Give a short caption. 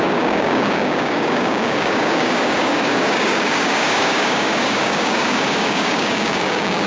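Soyuz ST-B rocket's kerosene-oxygen first-stage engines (RD-108A core and four RD-107A boosters) at liftoff.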